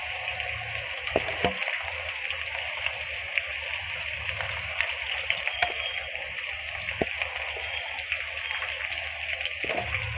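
Hot oil sizzling and crackling steadily as batter-coated chicken pakoras deep-fry in a pan, with a few faint knocks.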